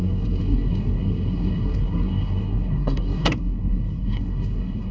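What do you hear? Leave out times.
Car running steadily.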